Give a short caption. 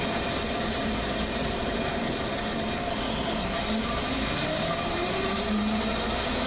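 Commercial blender inside a clear sound-dampening enclosure running steadily on speed 6, blending watermelon, sugar and ice into a slush drink.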